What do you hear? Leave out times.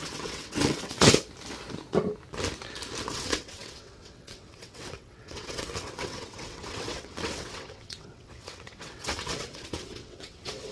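Plastic packaging handled by hand: a plastic mailer bag slit open with a folding knife.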